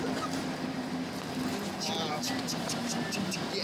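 Steady low hum inside a passenger van, with voices in the background and a run of sharp clicks and rustles from about halfway through as people move about between the seats.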